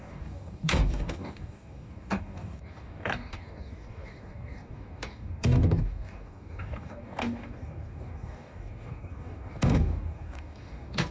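Heavy diesel machinery running steadily, with three heavy thuds about four seconds apart and a few lighter knocks between them: a backhoe loader working mud.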